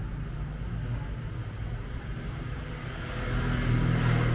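Road traffic: a steady low engine hum, with a vehicle getting louder as it passes near the end.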